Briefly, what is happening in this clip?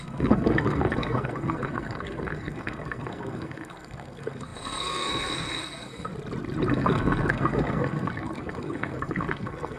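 Scuba regulator breathing underwater.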